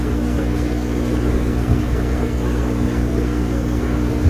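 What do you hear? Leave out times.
Steady mechanical hum of running aquarium equipment.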